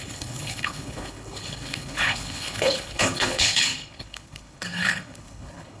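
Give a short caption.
A steel spoon stirring chana dal and water in a pan on the stove, while the sizzle from water poured into the hot oil tempering dies down.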